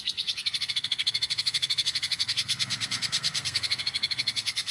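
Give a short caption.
Cucak ijo (green leafbird) singing in close-set 'tembakan' bursts.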